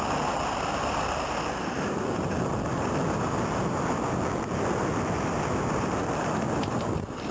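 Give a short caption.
Steady noise of wind buffeting the microphone and skis sliding over snow during a run down a forest track.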